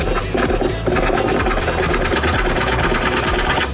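A plastic scratcher scraping the latex coating off a lottery scratch-off ticket in rapid, continuous short strokes, a little louder from about a second in.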